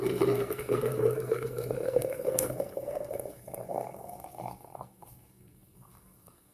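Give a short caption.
Thick papaya milkshake pouring into a tall glass, its hollow tone rising in pitch as the glass fills.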